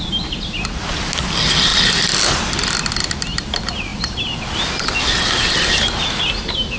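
Spinning reel clicking in a quick run of sharp ticks, with a brief hiss just before, as a hooked carp is played on a light rod.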